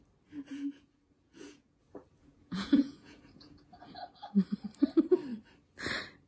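Breathy laughter: short puffs of breath, then a run of quick giggles about four and a half seconds in and a final breathy laugh near the end.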